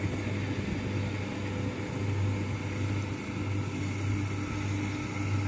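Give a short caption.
Rice combine harvester's diesel engine and threshing machinery running steadily as it cuts rice in a soft, muddy paddy: a continuous low drone that throbs unevenly, with a steady whirring hum over it.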